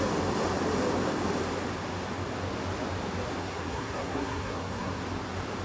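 Steady rushing of wind and water at the bow of a coastal passenger ship under way, with a low steady hum beneath; it eases slightly about a second in.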